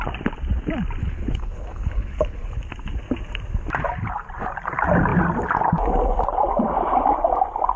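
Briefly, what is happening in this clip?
Muffled underwater sound from a camera in a waterproof housing: water gurgling and sloshing, with irregular low thumps and swishes as swimmers move through the water.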